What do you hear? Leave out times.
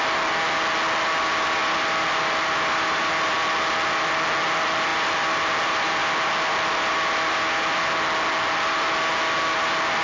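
Easystar RC plane's electric motor and propeller running at steady throttle: a constant drone of several fixed tones over an even hiss.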